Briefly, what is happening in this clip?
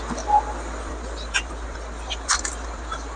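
Eating sounds of someone chewing through a plate of pasta: about a dozen short wet clicks and smacks, spaced irregularly.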